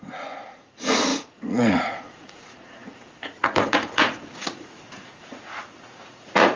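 A man's breathy sniffs and a short voiced exhale between sneezing fits, followed by a run of sharp clicks and knocks from handling objects about halfway through and one loud click near the end.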